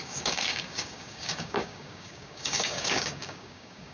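An oracle card deck being handled and shuffled by hand: faint, scattered flicks and rustles of cards in a few short clusters.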